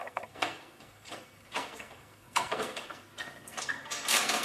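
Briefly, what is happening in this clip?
Ratcheting screwdriver clicking as screws are driven into a cooktop's frame.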